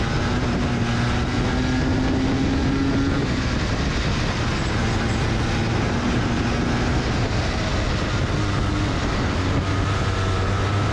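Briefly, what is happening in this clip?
Go-kart engine running flat out in a race.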